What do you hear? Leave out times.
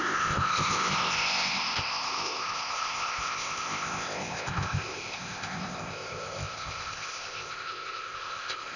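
Bachmann Class 08 model shunter's electric motor whining as the locomotive runs along the track.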